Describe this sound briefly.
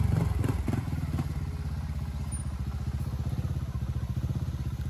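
Trials motorcycle engine running at low revs, swelling in short bursts of throttle, with knocks and clatter as the tyres hit rocks, a concrete block and wooden steps.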